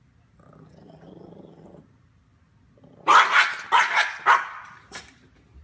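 Small dog growling low, then letting out a quick run of about four loud barks and snarls as it spins around chasing its own tail.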